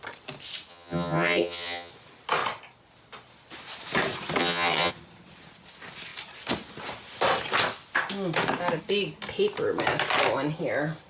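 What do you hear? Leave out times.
Scissors cutting paper: a run of short, sharp snips with paper rustling between them as stamped images are cut out of a sheet.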